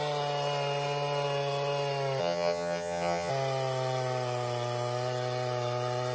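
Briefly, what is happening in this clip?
Stihl MS391 two-stroke chainsaw cutting at full throttle through a thick hickory trunk.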